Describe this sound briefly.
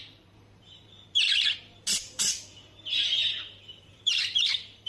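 Pet budgerigars chirping and warbling.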